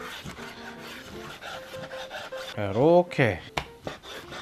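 Chef's knife slicing raw chicken thigh on a bamboo cutting board: repeated sawing strokes, the blade rasping through the meat and scraping against the wood.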